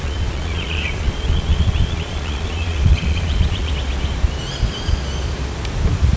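A bird calling with a repeated fast, rattling trill, quickening into a rapid run of notes about three seconds in, with a few higher chirps near five seconds. A low rumble with a few soft thumps runs beneath.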